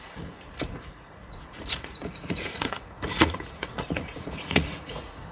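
Paper template being pressed and creased by hand against a plastic car bumper: faint scattered crinkles and sharp little clicks, the loudest two about halfway through and near the end.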